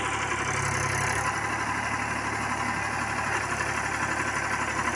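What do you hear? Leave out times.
Mahindra tractor's diesel engine running steadily under load as it churns on iron cage wheels through paddy-field mud.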